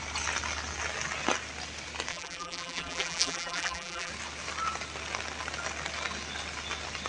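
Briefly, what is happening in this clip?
Steady rain pattering with scattered drips and ticks over a low steady rumble. A rapid, high-pitched chirping comes and goes in short runs.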